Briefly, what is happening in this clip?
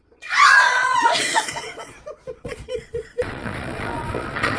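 Human voices.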